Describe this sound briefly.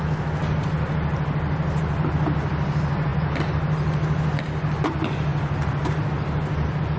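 Steady low engine drone, one unchanging hum under a rushing noise.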